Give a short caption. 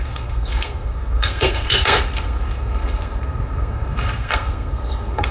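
Small objects being handled on a table.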